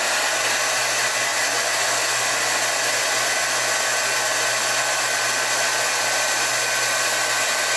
Sound effects > Objects / House appliances
MACHAppl-Samsung Galaxy Smartphone, CU Revlon Hair Dryer, On, Run at Medium Speed, Off Nicholas Judy TDC
A revlon hair dryer turning on, running at medium speed and turning off.
hair-dryer, medium-speed, Phone-recording, run, turn-off